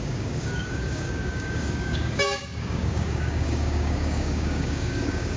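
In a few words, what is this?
traffic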